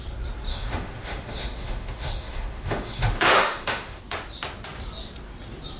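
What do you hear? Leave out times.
Screwdriver and small steel parts being worked on a rusty airgun.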